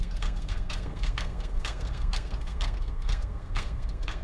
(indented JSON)
{
  "title": "Delimara, Marsaxlokk, Malta - pier, rigs ringing",
  "date": "2017-04-05 11:15:00",
  "description": "rig of a small boat ringing in the wind\n(SD702, DPA4060)",
  "latitude": "35.83",
  "longitude": "14.55",
  "timezone": "Europe/Malta"
}